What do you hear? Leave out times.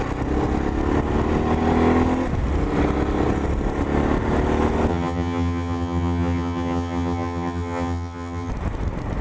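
Motorcycle engine running under way, heard from on the bike.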